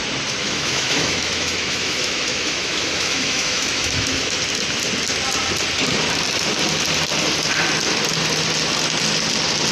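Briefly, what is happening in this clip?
Horizontal flow-wrap (pillow) packing machine running, wrapping bundles of long nylon cable ties in film: a steady hissing machine noise with many fine clicks.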